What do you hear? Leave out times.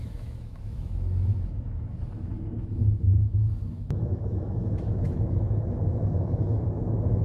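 Car driving, heard from inside the cabin: a steady, loud low rumble of road and engine noise.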